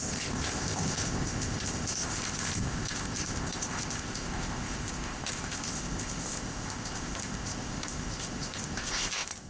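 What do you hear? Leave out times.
Vehicle rolling slowly over a gravel drive, heard from inside the cab: a steady low engine and tyre rumble with scattered crackles and clicks.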